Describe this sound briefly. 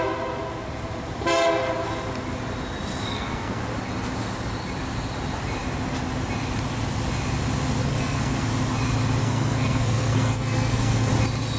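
Union Pacific diesel locomotives leading a freight train sound two horn blasts.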